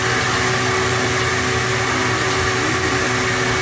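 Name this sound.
hum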